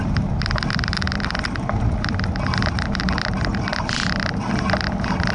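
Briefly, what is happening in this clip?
Riding noise from a bicycle-mounted camera: steady wind and tyre rumble on asphalt, with frequent small rattles and clicks as the bike goes over bumps.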